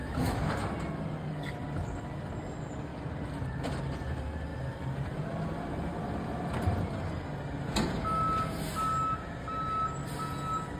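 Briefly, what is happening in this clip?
Natural-gas automated side-loader garbage truck running at the curb, its hydraulic arm whining up and down in rising and falling arcs as it lifts and dumps carts, with sharp knocks and air brake hisses.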